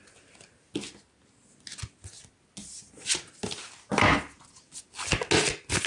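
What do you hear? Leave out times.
A deck of large oracle cards being shuffled by hand: an irregular run of card slaps and soft rustling as the cards slide over each other, with single cards laid down on a wooden table now and then.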